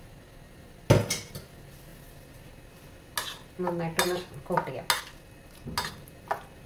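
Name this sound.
spoon and bowl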